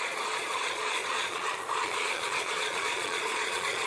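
Spinning reel being wound to retrieve a lure, a steady whirring over wind and lapping water.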